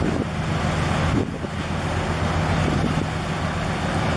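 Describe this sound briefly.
Steady low drone of a liquefied ethylene gas tanker's engine as the ship passes close, mixed with wind noise on the microphone.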